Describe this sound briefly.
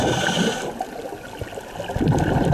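Scuba regulator breathing underwater.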